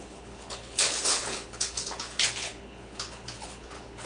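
A small product package being handled and opened by hand: irregular crinkling and scraping sounds, with a steady low hum underneath.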